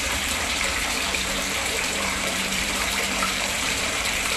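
Steady background hiss with a faint low hum, unchanging throughout; the knife going through the soft cake makes no distinct sound.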